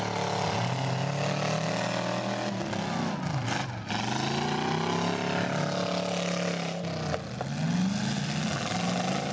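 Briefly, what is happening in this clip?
Several demolition-derby pickup truck engines revving hard, their pitch rising and falling again and again as the trucks accelerate and back off.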